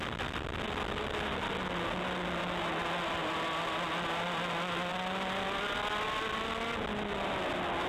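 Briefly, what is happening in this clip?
TM KZ10C 125 cc two-stroke shifter kart engine at full race pace, heard loud from on board the kart. Its note climbs as it accelerates and drops back as it slows for corners, several times over.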